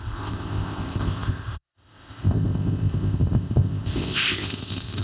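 Car rolling slowly over asphalt with a low engine and tyre rumble, broken by an abrupt cut about one and a half seconds in. Near the end a harsh hissing crackle rises as the tyre crushes a rubber pig toy filled with water beads.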